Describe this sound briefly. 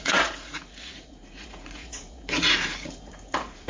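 Chef's knife chopping a peeled onion on a plastic cutting board: sharp, uneven knocks of the blade against the board, in short runs with pauses between.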